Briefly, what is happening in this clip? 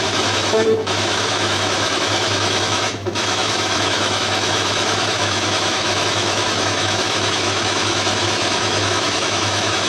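Ghost box (spirit box) radio sweeping through the stations.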